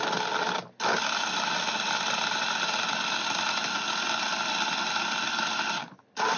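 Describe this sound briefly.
Countertop blender running at speed, blending frozen spinach, fruit and apple juice into a smooth shake.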